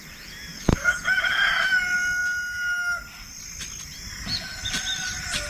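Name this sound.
rooster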